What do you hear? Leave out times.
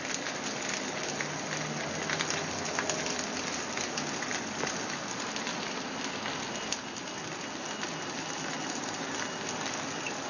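Slices of liverwurst sizzling in a nonstick frying pan: a steady light crackle and hiss of frying fat.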